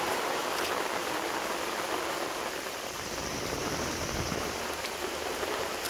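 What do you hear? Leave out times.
Steady rain falling, an even hiss, with occasional sharp taps of single drops close by.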